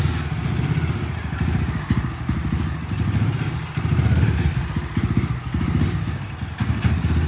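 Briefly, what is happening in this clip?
Motorcycle engine revving unevenly as the bike is ridden on its back wheel, the throttle opening and closing so the revs swell and fall.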